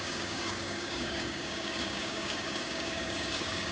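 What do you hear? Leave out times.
A 2001 Kasto SSB A2-CNC-CC automatic vertical band saw running, its blade cutting through rectangular steel tubing: a steady hum under a hiss.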